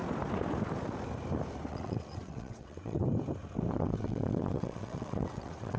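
Wind rushing and buffeting over the microphone of a moving motorbike, over the bike's running noise on a dirt road. It eases briefly a little over two seconds in.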